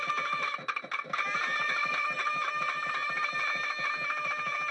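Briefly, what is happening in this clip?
Temple hand bell rung rapidly and without pause during an arati, its ringing tones held steady.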